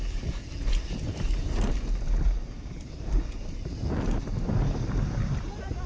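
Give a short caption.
Wind rushing over the camera's microphone as a YT Capra mountain bike descends a dirt trail at speed, with its tyres rumbling on the dirt and the bike clattering over roots and bumps, including a few sharp knocks.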